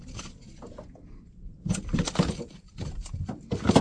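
Irregular knocks and scuffs, with a cluster of them about two seconds in and the loudest near the end.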